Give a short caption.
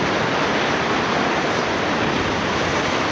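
Steel-clad boiler house of a coal-fired power station collapsing after explosive demolition charges.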